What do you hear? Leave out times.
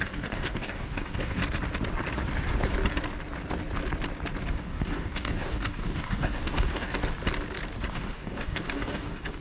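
Electric mountain bike being ridden over a rough, muddy trail: a continuous dense rattling and clatter of the bike with a steady rushing noise underneath.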